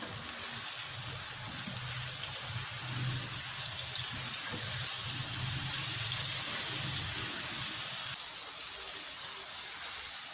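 Fried okra in onion-tomato masala sizzling in a frying pan as it is tossed and stirred with two wooden spatulas.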